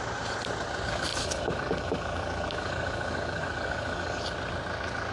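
A vehicle engine idling steadily, with a few brief sharp sounds about one and a half seconds in.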